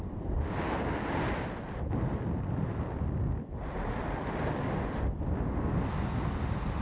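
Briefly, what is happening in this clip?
Wind noise from the airflow of paraglider flight buffeting the pilot's camera microphone: a loud, deep rushing that swells and dips in gusts.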